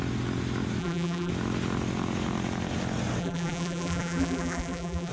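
Kubota LX2610 compact tractor's three-cylinder diesel engine running steadily, driving its front-mounted snowblower as it throws snow. A steady drone with a strong low hum.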